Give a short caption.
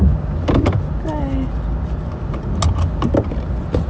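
A steady low rumble of street traffic under a series of sharp knocks and clacks.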